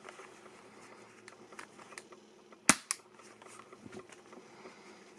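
Tokyo Marui spring-operated CZ75 airsoft pistol being handled, with faint plastic clicks, then one sharp snap of its spring mechanism about three seconds in.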